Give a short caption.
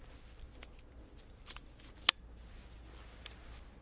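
Air Arms S510 Ultimate Sporter PCP air rifle being loaded by hand: a few sharp mechanical clicks as the 10-shot magazine is fitted and the action is worked.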